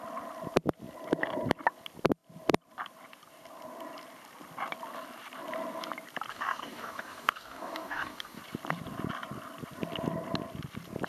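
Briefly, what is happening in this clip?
Muffled underwater sound picked up by a snorkeler's camera: water sloshing and gurgling around the housing, with many sharp clicks and knocks and a steady hum underneath.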